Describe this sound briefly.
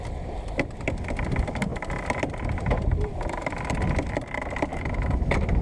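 Wind buffeting the microphone and water rushing along the hull of a sailing yacht moving under sail.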